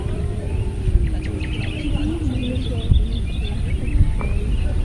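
Small birds chirping and trilling repeatedly, over a steady low rumble. A lower wavering tone runs under them for the first couple of seconds.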